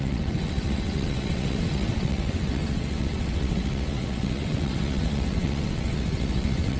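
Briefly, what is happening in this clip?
Helicopter in flight: the steady drone of its engine and rotor, with a thin, faint high whine running over it.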